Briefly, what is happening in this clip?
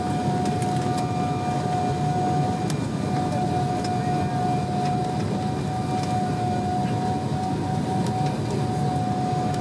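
Cabin noise inside an Embraer 195 jet on final approach: a steady low rumble of airflow and the turbofan engines, with a steady whining tone held over it.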